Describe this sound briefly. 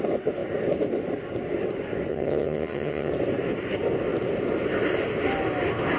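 The Shockwave jet truck's three jet engines running at full power through its high-speed run, a loud steady rushing roar.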